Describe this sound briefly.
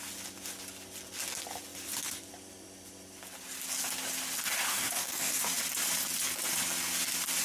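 Dry fallen leaves crunching and rustling under footsteps and as a deer is pulled across them.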